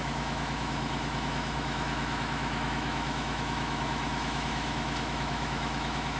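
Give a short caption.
Fire engine's engine running steadily with a deep rumble.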